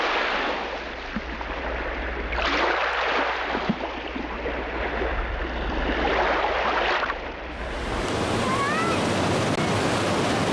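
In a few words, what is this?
ocean waves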